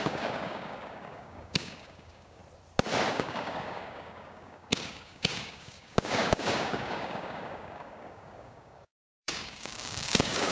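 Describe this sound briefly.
Consumer fireworks cakes firing shot after shot.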